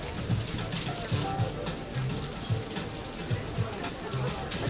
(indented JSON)
{
  "title": "Airport Approach Rd, Luton, Royaume-Uni - Airport of Luthon Londres",
  "date": "2016-12-20 06:45:00",
  "description": "It was recorded by zoom h4n, and binaural microphones. In a bar close to gate 1 inside the airport of Luthon in London in december 2016. People are waiting, drinking.",
  "latitude": "51.88",
  "longitude": "-0.38",
  "altitude": "160",
  "timezone": "Europe/London"
}